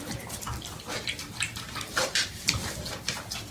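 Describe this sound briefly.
A mini pig nosing and biting at a hanging piñata: irregular rustling and scraping bursts as its snout works at the piñata.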